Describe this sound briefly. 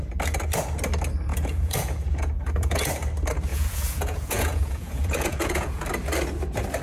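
Metal frame of a portable height-adjustable table clicking, rattling and knocking as it is assembled and adjusted by hand.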